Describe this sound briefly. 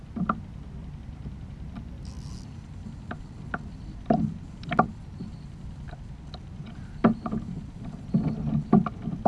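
Small waves slapping against the plastic hull of a Hobie kayak.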